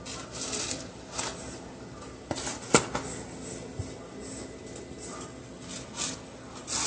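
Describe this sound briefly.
Soft flour tortillas handled and laid into a disposable aluminium foil pan: irregular soft rustles, crinkles and light taps, a few of them louder.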